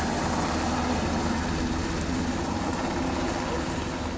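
UH-60 Black Hawk helicopter in flight, a loud, steady drone of rotors and engines.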